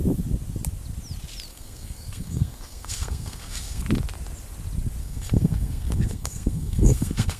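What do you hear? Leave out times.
Wind buffeting the microphone in irregular gusts, a low uneven rumbling, with a few faint high bird chirps.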